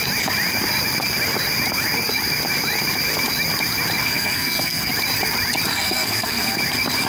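Running footsteps slapping on asphalt in an irregular patter as several runners go by. Behind them is a steady, high-pitched, rapidly repeating chirring.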